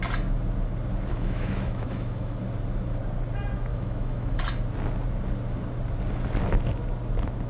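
ZTE Blade A1 camera shutter sound played from the phone's speaker as pictures are taken, two short clicks about four seconds apart, faint over a low steady hum.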